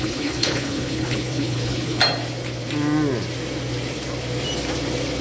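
Steady hum of milking-shed machinery, with a few sharp clicks and one short, low voiced sound a little past the middle that rises and falls in pitch.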